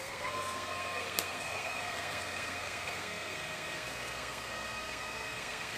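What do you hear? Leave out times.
Small handheld electric fan running.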